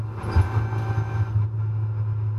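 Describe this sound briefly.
Renault Clio Cup race car's 1.3-litre turbocharged four-cylinder heard from inside the stripped cabin at racing speed: a loud steady drone.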